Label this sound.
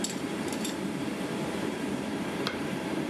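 hammer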